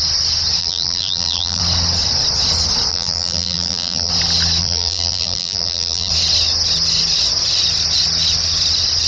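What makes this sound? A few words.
grosbeak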